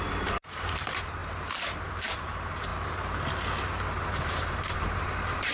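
Packaging being handled while a cardboard carton of tractor spare parts is opened: short crinkling, scraping rustles of cardboard and plastic parts packets, a couple about one and a half seconds in and one near the end, over a steady low hum.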